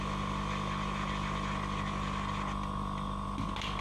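Hot-air gun of a Yihua 968DB+ rework station running, a steady whir of its fan and airflow with a constant high whine, as it heats shrink tubing. A couple of light clicks near the end.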